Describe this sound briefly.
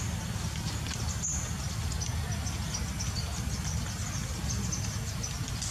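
Short, high-pitched animal chirps and squeaks, scattered and repeated, over a steady low rumble.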